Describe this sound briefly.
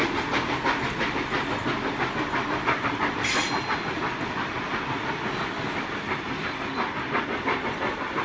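NSW C36-class steam locomotive 3642 passing with its train of passenger carriages: a dense, rapid clatter of wheels on the rails with some steam hiss.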